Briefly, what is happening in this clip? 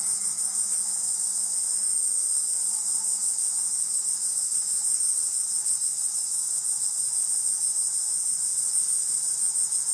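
Steady, high-pitched chorus of insects, one shrill buzz that runs on without a break or change in level.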